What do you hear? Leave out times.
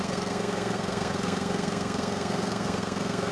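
Honda single-cylinder four-stroke engine driving a brushless generator head, running steadily off load. The generator is measured a bit low on voltage and hertz, a sign that the engine is turning slightly slow and the head needs work.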